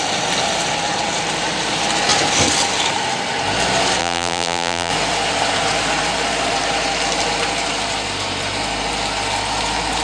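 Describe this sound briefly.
Jeep Grand Cherokee SUV's engine running at low revs as it crawls over granite rock, growing louder as it draws closer.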